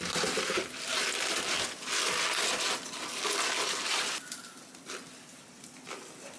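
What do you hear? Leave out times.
Kitchen handling sounds as raw pork belly slices and cabbage leaves are laid into an enamel stockpot: scattered knocks and clinks against the pot.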